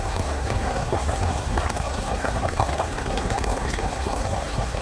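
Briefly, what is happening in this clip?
Steady rushing noise like running water, with a couple of faint clicks.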